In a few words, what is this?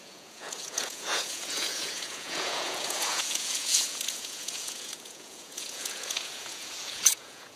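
undergrowth rustling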